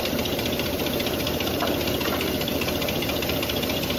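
An engine idling steadily in the background, with a fast, even pulse. A single short click about two seconds in.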